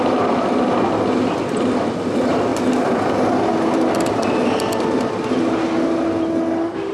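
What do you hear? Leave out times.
Coal mine aerial ropeway machinery running: the big rope wheel and cables turning with a steady mechanical whine and clatter.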